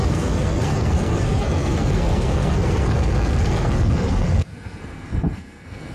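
Storm wind blowing hard over the microphone in a loud, constant rush. About two-thirds of the way through it cuts off abruptly to a quieter stretch of gusting wind.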